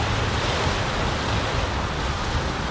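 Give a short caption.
Strong wind rushing steadily through the needles and branches of a pine tree, a surf-like hiss, with wind buffeting the microphone as a low rumble underneath.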